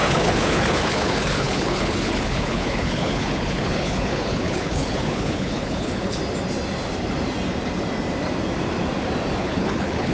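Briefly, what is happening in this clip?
Freight train of autorack cars rolling past, its steel wheels running steadily on the rails.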